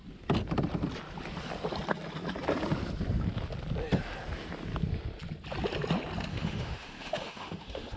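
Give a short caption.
Water splashing and sloshing beside a kayak as a small hooked striped bass is netted, with irregular knocks of the net and gear against the hull. Wind rumbles on the microphone underneath.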